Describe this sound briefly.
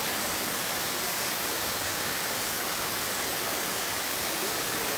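Small waterfall: thin streams of water falling down a rock face and splashing, a steady, even rush. Faint voices can be heard behind it now and then.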